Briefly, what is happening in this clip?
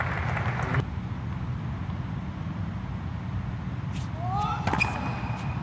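Tennis ball on a hard court.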